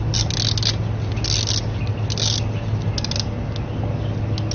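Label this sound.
ratchet wrench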